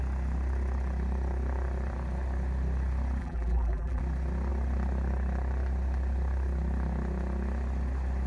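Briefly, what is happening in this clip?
Piper Cherokee 180's four-cylinder Lycoming O-360 engine starting: the starter cranks briefly with a rapid clatter.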